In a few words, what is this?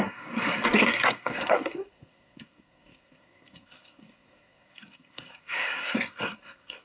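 fiberglass parts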